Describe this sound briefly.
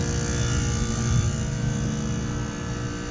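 2006 3-ton Heil heat pump outdoor unit running in its defrost cycle: a steady compressor hum with hiss.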